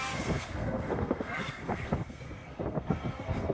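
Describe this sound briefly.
Snowmobile engine running at high revs, its pitch dipping and rising several times, with wind buffeting the microphone.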